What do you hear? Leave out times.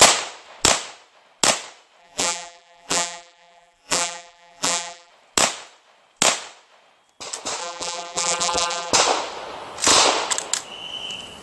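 Chiappa PAK-9 9mm pistol fired semi-automatically.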